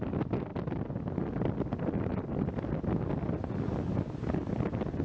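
Wind buffeting the microphone in a steady low rumble, over the rush of heavy surf breaking on the beach.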